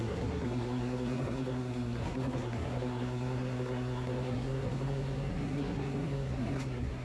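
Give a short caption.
A 4x4 vehicle's engine running while driving, heard from onboard.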